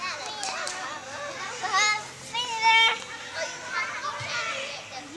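Many high-pitched voices shouting and calling out over one another at an indoor soccer game, with two louder, held shouts about one and a half and two and a half seconds in.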